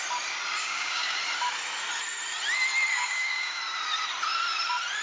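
Several radio-controlled dirt oval late model cars running, their electric motors whining high and overlapping, each pitch sliding up and down as the cars accelerate down the straights and slow into the turns. Short beeps repeat every second or so.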